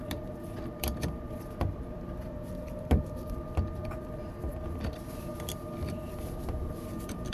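Scattered metal clinks and knocks as a valve body, its flange and bolts are handled and fitted together, over a steady mechanical hum.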